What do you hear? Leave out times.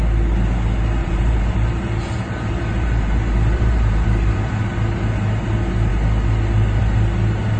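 Heavy diesel engines running steadily, a low drone with a constant hum, from a Cat AP655 asphalt paver and the dump truck feeding it asphalt.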